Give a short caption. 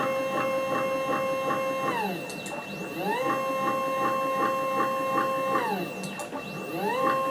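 Stepper motors driving the leadscrews of a CNC-converted Proxxon KT150 cross table through four moves.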